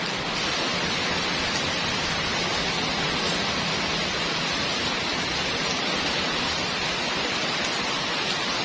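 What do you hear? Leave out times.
Heavy rain pouring steadily onto a wet paved street, an even hiss with no change.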